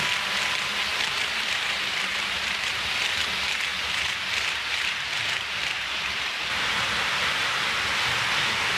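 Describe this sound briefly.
HO-scale model train running on Kato Unitrack laid on a wooden floor.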